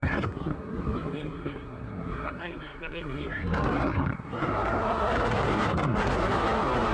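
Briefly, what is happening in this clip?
Wind rushing over the microphone of a moving motorbike, mixed with engine and road noise.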